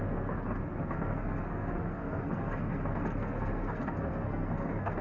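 Water bath in a stainless steel pot heating toward a simmer around glass jars: a steady low rumble of water starting to bubble.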